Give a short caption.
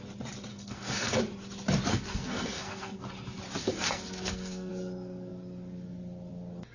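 Cardboard shipping box being opened by hand.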